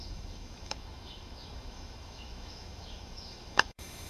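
Alligator-clip leads being clipped onto a capacitor's terminals: a small click about a second in and a sharp, loud click near the end, over a low steady hum.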